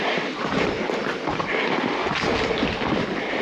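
Footsteps going down concrete steps, a run of irregular taps and scuffs with one louder step about two seconds in.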